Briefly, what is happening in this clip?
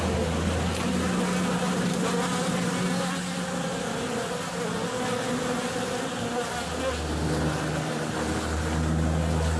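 Honeybees buzzing as they fly in and out at the hive entrance: a dense, steady hum, with single bees droning close past now and then.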